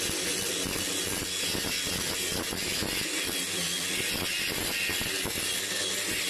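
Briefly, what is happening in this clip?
Cordless angle grinder running with a homemade abrasive disc made from old hard-drive parts, grinding the weathered surface off a wooden beam with a steady rasping.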